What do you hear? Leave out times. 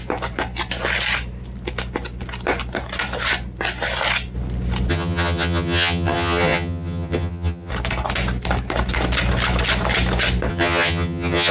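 Metal spoon stirring and scraping egg-and-flour batter in a plastic mixing bowl, clinking against the sides.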